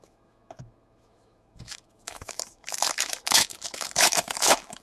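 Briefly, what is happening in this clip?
A foil trading-card pack wrapper being torn open and crinkled in the hands: a few light handling clicks.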